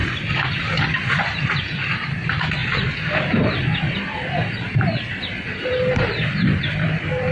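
Farmyard poultry: scattered short chirps and clucks, including two brief held calls near the end. Light knocks and rustles of handled grass come between them.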